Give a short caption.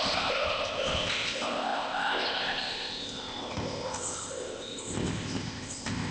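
Basketball bouncing on a hardwood gym floor amid players' shoes squeaking and shouted calls, in a large sports hall.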